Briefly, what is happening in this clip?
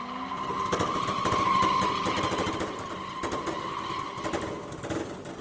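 A drift car's engine revving hard with a rough, crackling note.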